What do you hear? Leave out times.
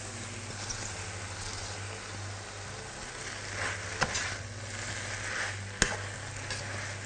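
Mushrooms, cherry tomatoes and garlic sizzling steadily in olive oil in a frying pan as fresh spinach leaves are tipped in and stirred with a spatula.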